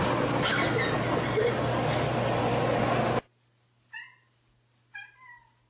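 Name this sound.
cat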